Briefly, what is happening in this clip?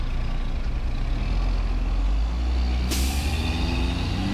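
Heavy diesel dump trucks pulling away from a stop, their engines rising in pitch as they accelerate through the gears, with several short sharp air-brake hisses.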